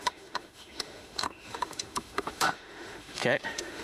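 A series of sharp clicks and clunks from a folding kayak cart being folded by hand, as its leaf-spring push-button latches are worked and the wheel arms swing sideways; the latch springs have rusted and catch. The loudest clack comes a little past the middle.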